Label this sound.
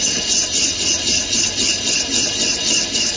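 axe honing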